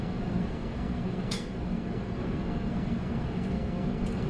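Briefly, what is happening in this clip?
Steady hum of kitchen ventilation with a few sharp clinks of kitchenware.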